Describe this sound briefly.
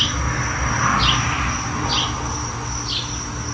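Outdoor insects trilling in one steady high tone.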